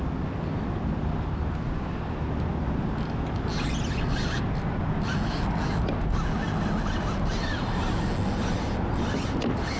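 Steady wind and water noise on a body-worn microphone, with two sharp knocks about five and a half seconds in and near the end.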